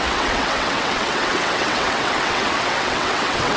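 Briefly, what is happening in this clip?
A forest creek running steadily over stones.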